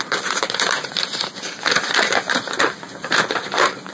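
Paper being handled and unfolded, crinkling in a run of irregular short crackles.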